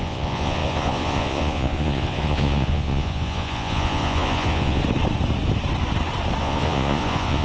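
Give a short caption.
Moto Guzzi V85 TT's transverse V-twin ridden along a dirt track, its engine note rising and falling as the bike comes closer and louder.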